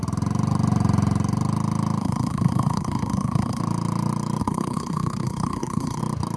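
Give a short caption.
Engine of a custom American Sportworks Carbide 150cc dune buggy with a gutted exhaust, running at idle while it warms up after a cold start.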